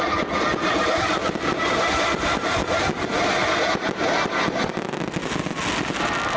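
Fireworks display: aerial shells bursting one after another in a dense string of bangs and crackles.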